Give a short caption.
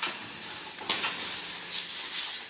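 Automatic welded wire mesh machine running, a steady, uneven metallic clatter of sharp clicks and clanks from its wire-feed and welding mechanism as it welds the cross wires into mesh.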